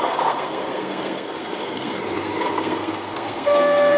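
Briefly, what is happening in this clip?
Model Class 37 diesel sound from a LokSound DCC decoder played through the locomotive's small speaker.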